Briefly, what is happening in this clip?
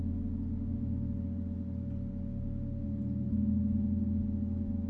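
Chiron planet gong played continuously for a gong bath.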